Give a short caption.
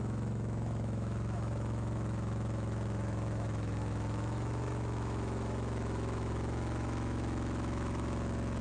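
Loud 4x4 truck engine running steadily.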